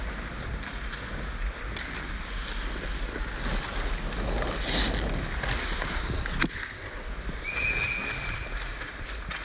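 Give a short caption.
Wind buffeting a helmet-mounted GoPro's microphone as a hockey player skates, a steady low rumble with skates scraping the ice.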